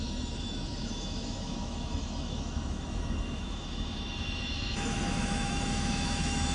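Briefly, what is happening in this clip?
Turbofan engines of a twin-engine business jet running at idle on the ground: a steady whine of several pitched tones over a low rumble.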